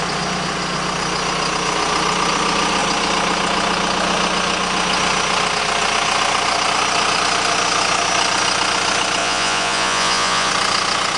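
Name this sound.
excavator engine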